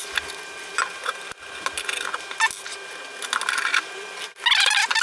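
Small metal mounting screws and their plastic bag being handled on a desk: scattered light clicks, then a louder rattling, crinkling burst near the end.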